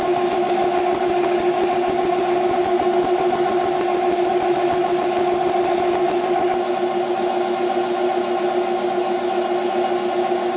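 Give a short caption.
Metal lathe running with a steady two-tone whine from its drive, while a twist drill in the tailstock chuck bores into the spinning metal bar.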